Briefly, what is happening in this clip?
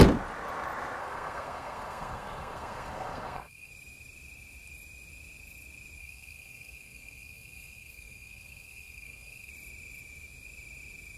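A car door shuts with one sharp, loud knock over outdoor background noise.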